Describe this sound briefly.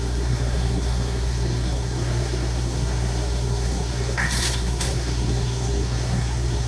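Steady low background hum.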